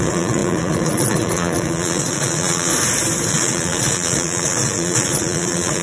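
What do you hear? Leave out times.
Egg and rice frying in a hot oiled wok over a gas burner: a steady sizzle, with the spatula stirring and scraping the rice against the wok.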